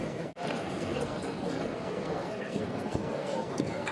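Crowd of spectators chattering, a dense babble of voices with no single clear speaker, broken by a sudden brief gap about half a second in.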